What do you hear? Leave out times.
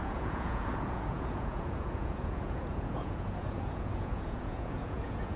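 Steady outdoor background noise, an even low rumble with no single event standing out.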